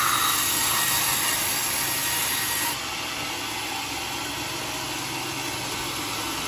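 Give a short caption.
Band sawmill cutting through a large teak log: a steady rasp of the blade in the wood over the machine's low hum.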